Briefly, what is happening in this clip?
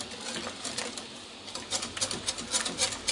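Wire whisk stirring liquid in a glass bowl, its wires clicking rapidly and unevenly against the glass, while the hot sugar syrup is mixed into the gelatin to dissolve it.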